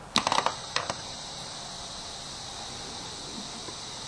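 A quick run of sharp clicks, then two more clicks about half a second later, followed by a steady faint high-pitched whine over hiss.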